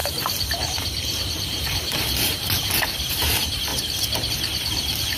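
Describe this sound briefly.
Night insects, crickets by the sound of them, chirping in a fast, steady high-pitched trill.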